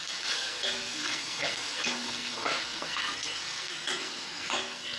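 Onions and fermented bamboo shoots, with turmeric just added, sizzling in hot oil in a pan while a spoon stirs them. The spoon knocks and scrapes against the pan about eight times, over a steady sizzle.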